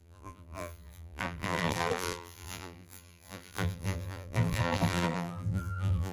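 Hard plastic diorama wall and window panels handled and pressed together by hand: clicks and clatter in two bursts, about one and about four seconds in.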